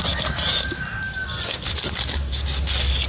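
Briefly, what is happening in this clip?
Cleaver scoring slits through the scaled skin of a Java barb on a plastic cutting board.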